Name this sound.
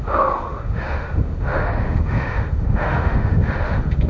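breathing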